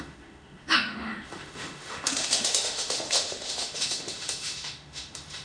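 A corgi gives one short bark about half a second in, followed by a quick run of sharp clicks and scrabbling as the dogs' claws skitter on a hardwood floor while they play.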